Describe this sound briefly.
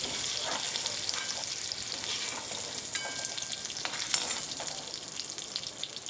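Paneer cubes sizzling in hot oil in a kadai, with a perforated steel ladle scraping and clinking against the pan as the lightly fried cubes are scooped out.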